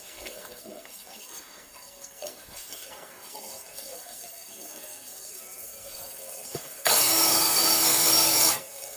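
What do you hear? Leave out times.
Electric drain-cleaning machine running with a steady motor whine while clearing a sink drain line packed with debris.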